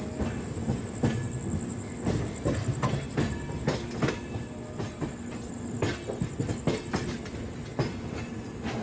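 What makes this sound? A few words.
train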